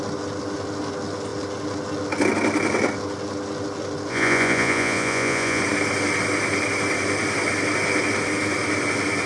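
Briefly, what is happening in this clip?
Myford ML7 lathe running with a steady hum from its motor and drive.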